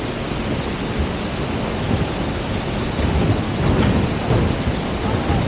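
Wind buffeting the microphone in irregular low gusts, growing stronger partway through, over a steady rushing hiss of river water running over rapids. A sharp knock comes about three and a half seconds in.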